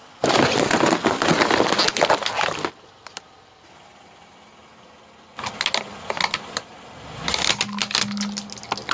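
Car tyre rolling over and crushing things: a cardboard toy box crumpling and crackling for a couple of seconds, then a rigid plastic carrier cracking and snapping under the wheel in two bouts of rapid cracks.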